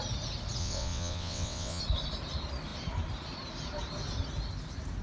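Small birds chirping and twittering, thinning out near the end, over a low rumble.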